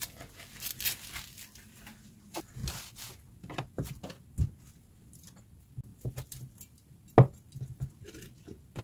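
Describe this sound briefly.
Kitchen food-prep noises: a cleaver slicing luncheon meat and knocking on a wooden cutting board, with crinkling of dried laver and scattered taps of hands and utensils. The knocks come irregularly.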